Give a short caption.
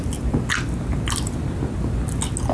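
Close-miked chewing of soft, sticky Filipino rice and cassava cakes: a dozen or so short, irregular wet mouth clicks and smacks.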